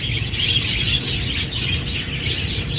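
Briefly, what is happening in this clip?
Many small birds chirping continuously in a dense, overlapping chorus, with a steady low rumble beneath.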